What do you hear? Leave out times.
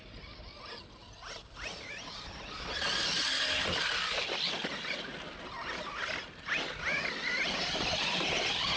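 Losi Hammer Rey 1/10-scale 4WD RC rock racer driving hard on loose dirt: its brushless electric motor whines, rising and falling in pitch as the truck accelerates and lets off, with tires scrabbling and throwing gravel.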